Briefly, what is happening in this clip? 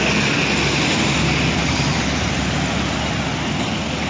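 Road traffic.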